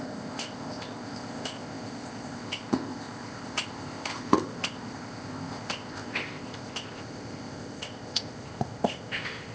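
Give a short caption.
Steady hum of milk tank refrigeration machinery running.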